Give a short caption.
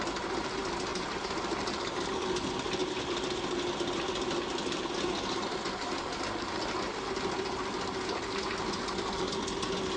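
Motor-driven meat grinder running steadily under load, its auger grinding raw cull broiler chicken and pushing the ground meat out through the plate, with a constant hum.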